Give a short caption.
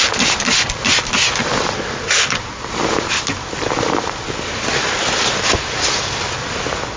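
Irregular rustling and scuffing: a dozen or so short, noisy sounds at uneven intervals.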